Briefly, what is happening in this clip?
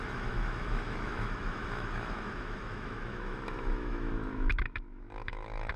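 Honda CT110 postie bike's small single-cylinder four-stroke engine running under load on a dirt track, its pitch rising and falling with the throttle.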